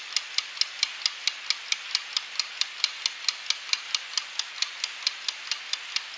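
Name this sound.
kitchen timer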